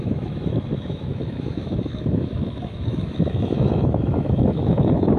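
Tractor engine running under load as the tractor pushes its front blade through flooded paddy mud, getting louder about three and a half seconds in as it comes closer.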